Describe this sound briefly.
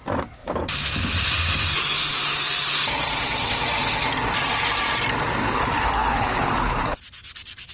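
A sharp knock and a few taps.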